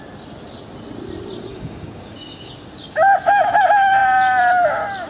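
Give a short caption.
Rooster crowing.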